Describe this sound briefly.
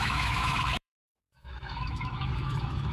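Grey waste water rushing steadily out of a drain pipe and splashing into a concrete drain chamber: the flow that shows the blocked line has been cleared.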